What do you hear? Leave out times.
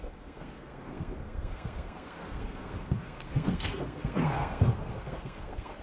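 Low wind rumble buffeting the microphone and water lapping against a small boat's hull.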